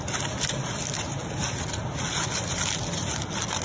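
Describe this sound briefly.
Aluminium foil crinkling and rustling as a foil parcel is unwrapped by hand, in irregular crackly bursts over a steady low rush.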